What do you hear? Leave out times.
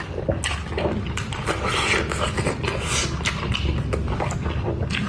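Close-up eating sounds of a person gnawing and sucking sauce-coated braised pork knuckle skin and meat off the bone: wet chewing and smacking.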